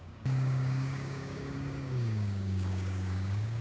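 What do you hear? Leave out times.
Mercury outboard motor on a water-jet drive pushing a small boat at speed, its engine note dipping and climbing several times as the throttle is eased and reopened.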